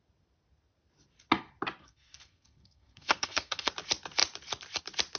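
A deck of tarot cards being shuffled by hand: a few handling taps, then, from about halfway through, a fast run of card slaps and riffles, many a second.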